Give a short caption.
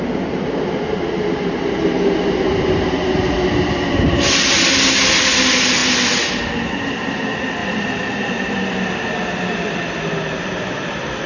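Six-car subway train pulling into the station and slowing to a stop behind full-height platform screen doors.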